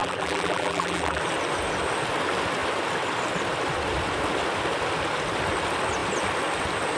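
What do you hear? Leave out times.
Small stream of water running steadily among rocks.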